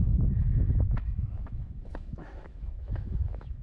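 Footsteps on a paved path, about two a second, over a low rumble of wind on the microphone.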